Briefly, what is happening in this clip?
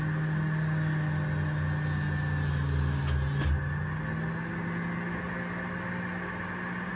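Electric centrifugal juicer motor running with a steady hum while fruit is juiced.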